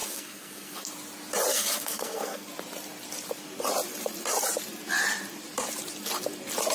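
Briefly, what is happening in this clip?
Slotted steel spatula scraping and clattering against a metal kadai as chicken pieces in thick masala are stirred, in irregular strokes with several sharper scrapes, over a faint sizzle of frying.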